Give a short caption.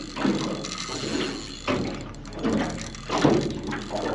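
Heavy spinning reel under the load of a hooked fish, its gears and drag clicking in repeated bursts.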